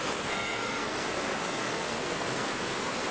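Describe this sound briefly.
Loud, steady rush of whitewater: river rapids at a flow of 2600–3100 cfs pouring into a large foaming hole.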